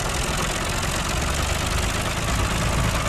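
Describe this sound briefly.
Tractor engine running steadily.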